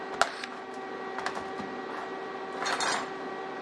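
Sharp metal clicks as a bolt and freshly welded standoff are worked loose from a steel fixture, with a brief rasping burst about two and a half seconds in, over a steady hum.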